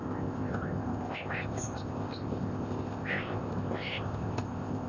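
Birds calling faintly: a few short, harsh calls in quick succession, with high chirps among them, and a sharp click near the end.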